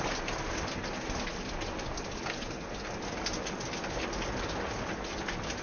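Steady rain, many separate drop hits heard as small ticks over an even hiss.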